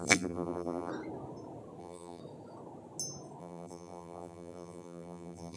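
A sharp click near the start, then a steady low outdoor rumble with short, high, tinkling notes scattered through it, a handful of times.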